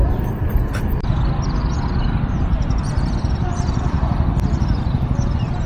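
Wind buffeting the microphone, a steady low rumble, with faint high bird chirps over it.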